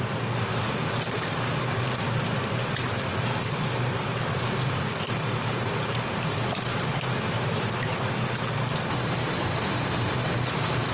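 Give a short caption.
Kitchen work sounds: water flowing.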